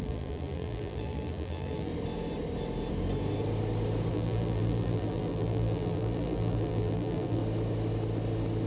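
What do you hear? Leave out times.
Light aircraft engine restarted in flight on the first try. Airflow noise and a click come first.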